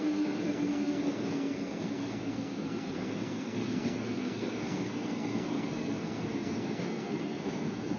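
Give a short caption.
Ex-JR 205 series electric commuter train running in along the platform with a steady rumble that builds as it comes alongside.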